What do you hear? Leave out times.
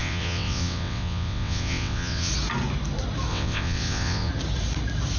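A sheet of paper being folded by hand: soft rustling and sliding as the paper is smoothed and creased, with a few sharp crackles.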